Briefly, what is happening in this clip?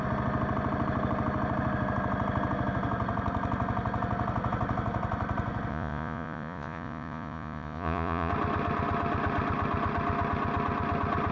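Scout T-12 minitractor engine running steadily while it drives a rear rotary tiller through garden soil.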